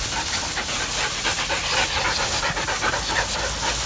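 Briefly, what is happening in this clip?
Belgian Malinois panting quickly and evenly.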